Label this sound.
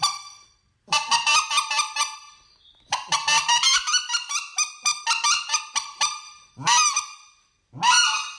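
goose call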